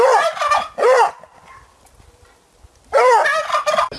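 Turkey gobbling: three short calls in quick succession, then another after a pause of about two seconds.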